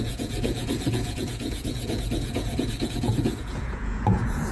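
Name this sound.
leather strop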